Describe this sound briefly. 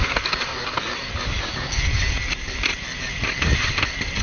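Battery-powered string trimmer running with a steady high motor whine, its line cutting grass along a kerb edge.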